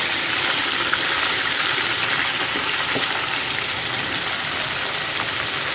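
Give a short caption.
Whole tilapia frying in hot oil in an aluminium wok: a steady, even sizzle as the fish crisp.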